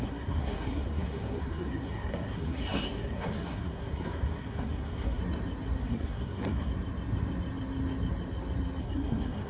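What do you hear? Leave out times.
Hydraulic excavator's diesel engine running steadily under load while it digs and loads dirt and rock into a dump truck, with a few knocks and clanks of rock and steel.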